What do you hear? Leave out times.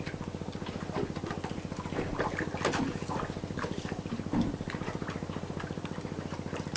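Fishing boat's engine idling with a steady low hum, under many scattered light clicks and taps.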